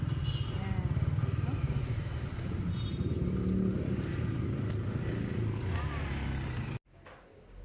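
Vehicle engine running close by in slow city traffic, a dense low rumble with a rapid, even pulse, with faint voices over it. It cuts off abruptly about six and a half seconds in, leaving a much quieter room with a voice.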